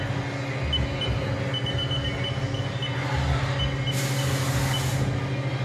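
Haas VF-1 CNC vertical mill running with its doors shut: a steady low hum, with a few faint, short high-pitched pips and a burst of hiss about four seconds in that lasts about a second.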